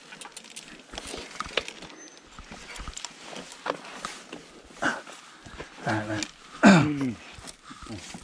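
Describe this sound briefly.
Handling noise on a helmet-mounted action camera: scattered clicks, knocks and rustles as the helmet and gear are handled.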